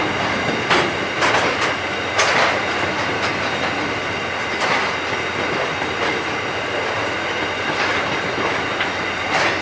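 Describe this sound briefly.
Coal train's hopper wagons rolling past over a bridge, their wheels clicking over rail joints above a steady rolling rumble, with a faint steady high ringing.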